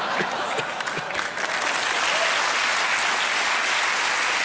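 Studio audience applauding, building over the first second or two and then holding steady.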